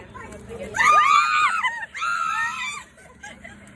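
A woman screaming: two long, high-pitched screams, one after the other, starting about a second in.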